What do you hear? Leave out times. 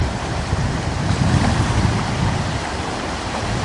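Gusty wind buffeting the microphone.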